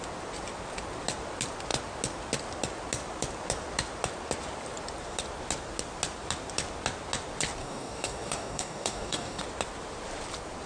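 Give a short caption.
Knife carving thin curls off a split dry spruce stick to make a feather stick, each stroke a crisp, short cut.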